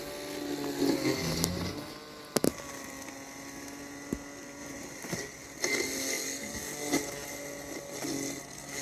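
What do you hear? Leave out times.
Landxcape LX790 robotic lawn mower's brushless motors running with a steady electric whine as it cuts through tall weeds.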